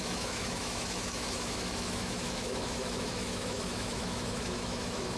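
Steady low hiss with a faint hum beneath, as a freshly roasted pork loin's juices sizzle in its hot foil-lined pan.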